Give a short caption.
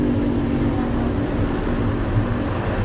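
Wind rushing over the microphone and road rumble from a moving electric kick scooter.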